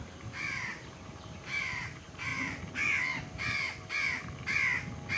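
A crow cawing over and over, about two calls a second, starting about half a second in, over a faint steady hum.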